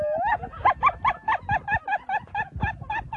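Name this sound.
laughter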